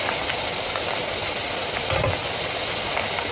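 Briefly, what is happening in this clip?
Flour-coated diced onions deep-frying in rapeseed oil in a pan: a steady sizzle with scattered small pops and crackles.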